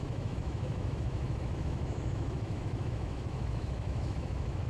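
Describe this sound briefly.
Motorcycle engine running in slow, stop-and-go traffic, a steady low rumble mixed with the hum of the surrounding cars.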